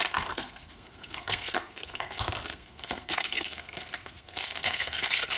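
A deck of oracle cards being shuffled by hand and dealt out onto a table: repeated papery rustles and light card slaps in irregular bursts.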